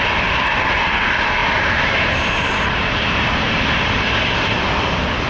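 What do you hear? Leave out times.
Boeing 777-300ER's twin GE90-115B turbofans at takeoff power during the takeoff roll, a steady jet roar heard from behind the aircraft that slowly fades as it moves away.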